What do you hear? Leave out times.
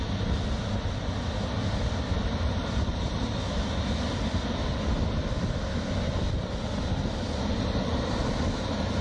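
Chengdu F-7 fighter jet's turbojet engine running on the runway.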